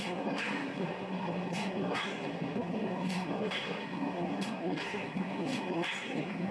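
Heavy forging machinery running: a steady low hum under irregular metallic clanks and knocks, one or two a second, some followed by a brief ringing of struck steel.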